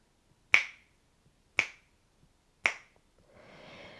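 Three crisp finger snaps about a second apart, keeping time through a held breath during alternate-nostril breathing, followed by a faint hiss near the end.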